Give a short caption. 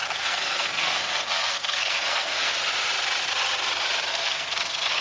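Narrow water jet from a pressure-washer wand spraying a metal filter screen, a steady hiss as it blasts built-up ink sludge and growth off the mesh.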